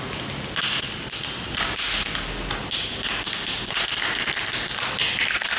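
Tempering frying in hot oil in a small steel pan: a steady sizzle with sharp crackling pops from mustard seeds spluttering among frying chana dal and urad dal. The pops come thicker from about three and a half seconds in as the seeds heat.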